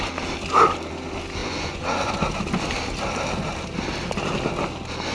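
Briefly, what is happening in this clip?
Norco Range A1 full-suspension mountain bike rolling over a rough dirt trail: steady tyre noise with frequent rattles, clicks and knocks from the bike over rocks and ruts.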